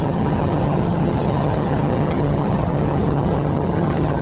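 Steady low rumble of distant city road traffic, with no single vehicle standing out.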